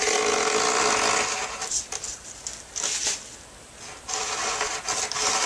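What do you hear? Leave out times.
Utility knife blade slicing through partly cured, epoxy-wetted fiberglass cloth along the edge of a foam panel: a scratchy, rasping cut in stretches.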